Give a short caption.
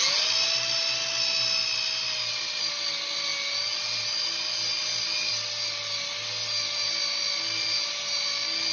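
Electric drill spinning a wire wheel against a rusty chromed steel bicycle rim, scrubbing off the rust.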